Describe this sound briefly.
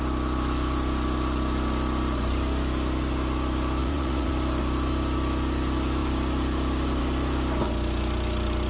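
Wolfe Ridge 28C gas-powered log splitter's engine running steadily.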